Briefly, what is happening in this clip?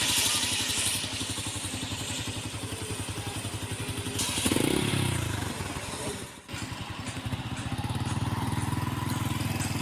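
Motorcycle engine idling with fast, even pulses.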